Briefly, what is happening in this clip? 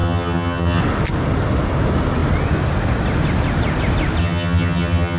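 Baitcasting reel cast and reeled in from a kayak.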